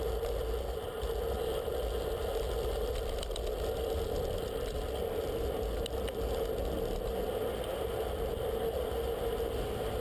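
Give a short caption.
Steady wind and road noise on a camera mounted on a road bicycle moving at speed.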